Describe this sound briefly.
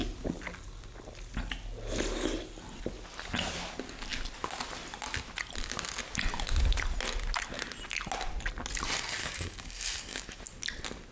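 An aluminium Coca-Cola can is handled right at the microphone.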